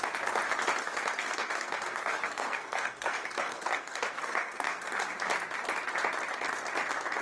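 Audience applauding, a steady patter of many hands clapping that tapers off near the end.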